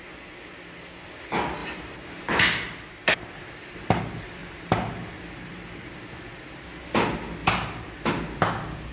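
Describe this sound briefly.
Butcher's cleaver chopping meat on a thick wooden chopping block: irregular sharp chops, several in quick runs.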